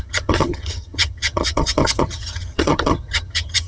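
A quick, irregular run of taps as an ink blending tool is dabbed onto an ink pad, with a pair of scissors lying against the pad rattling on the cutting mat.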